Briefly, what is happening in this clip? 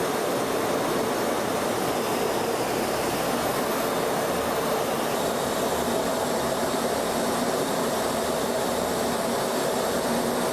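Jet aircraft in flight: a steady, even rush of jet engine noise with faint high whistling tones.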